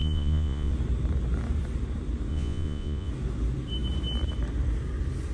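MEI traction elevator car riding up the shaft: a steady low rumble and hum of the ride, with two short high beeps, one at the start and one about four seconds later.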